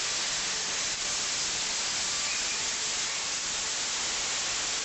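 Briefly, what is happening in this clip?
Loud, steady hiss of a pressurised cleaning jet sprayed through a thin nozzle tube into the open crankcase of a Bajaj motorcycle engine.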